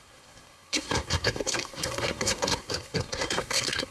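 Black iron gas pipe fitting being turned tight with tongue-and-groove pliers: a quick, irregular run of metal clicks and scrapes that starts about a second in.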